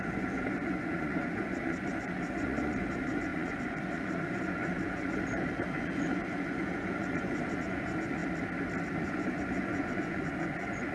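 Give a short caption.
Offshore powerboat engines idling, a steady unchanging drone with an even hum.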